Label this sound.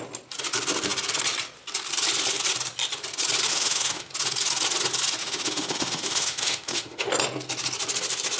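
sandpaper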